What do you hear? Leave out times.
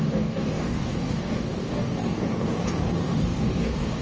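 An engine idling steadily.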